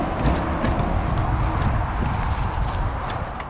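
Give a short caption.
Wind buffeting the microphone of a bike-mounted action camera while riding along a road, mixed with road and traffic noise.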